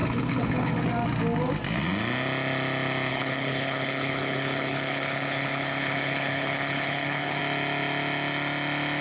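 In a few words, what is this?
fire pump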